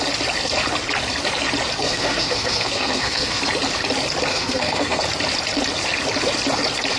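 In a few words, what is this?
pond water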